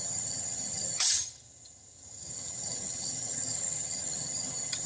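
A single sharp shot from a BB gun about a second in, over a steady background of crickets and insects buzzing.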